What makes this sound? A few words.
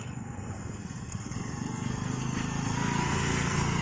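scooter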